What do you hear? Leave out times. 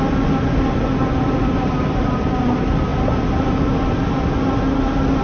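Electric bike motor whining steadily, its pitch drifting slowly up and down, over a continuous low rumble.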